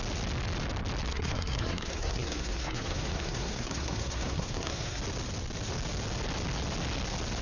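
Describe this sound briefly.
Loud, steady wind rush and buffeting on the microphone of an action camera mounted at the front of a moving Isuzu pickup truck, with deep rumble from the truck's travel at road speed.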